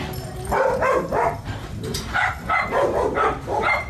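Dog barking: a quick run of three barks about a second in, then about six more from about two seconds in.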